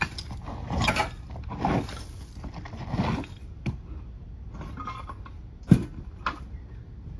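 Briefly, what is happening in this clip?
Scattered rustles and knocks.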